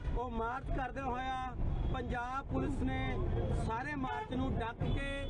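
A man shouting loudly in short, rising and falling phrases, over the low rumble of a vehicle.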